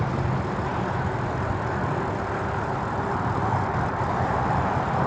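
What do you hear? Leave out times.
Steady rush of wind and tyre noise from riding a mountain e-bike downhill on a trail.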